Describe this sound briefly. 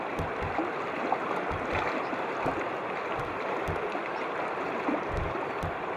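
Running water, a stream trickling and gurgling.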